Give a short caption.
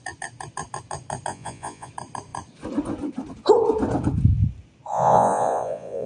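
A small pet parrot calling.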